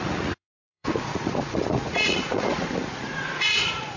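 Street traffic noise with two short vehicle-horn honks, one near the middle and one near the end. About half a second in, the sound cuts to total silence for half a second.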